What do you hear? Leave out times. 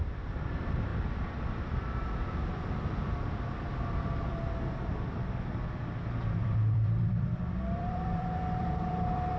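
Steady low wind rumble on the microphone of a camera riding along a road.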